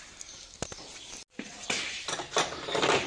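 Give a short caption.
Irregular metallic clinks, taps and knocks of hand tools and metal parts being handled: a spanner and the white steel wall-mount brackets and fittings of an air-conditioner outdoor unit, with its rubber anti-vibration feet being bolted on.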